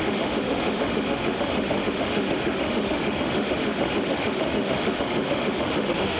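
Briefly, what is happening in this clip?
Adult pull-up diaper production machine running at full speed: a steady, dense mechanical rattle of rollers, belts and drums.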